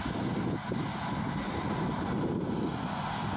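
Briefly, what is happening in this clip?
Embraer E-Jet airliner's twin turbofan engines running at low taxi power as the plane rolls past: a steady whine over a continuous rumble.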